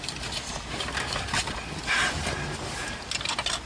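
Child car seat harness being fastened: straps rustling and a few light clicks of the buckle and clips.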